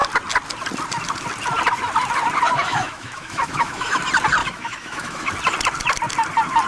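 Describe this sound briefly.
Large flock of broiler chickens packed into a shed: a dense, continuous chorus of many overlapping clucks and short calls.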